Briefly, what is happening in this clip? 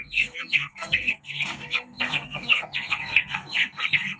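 Bantam chickens calling.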